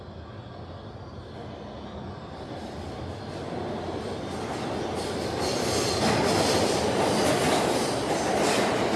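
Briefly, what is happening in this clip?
An R160 subway train entering an underground station.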